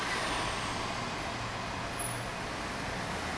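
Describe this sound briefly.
City street traffic.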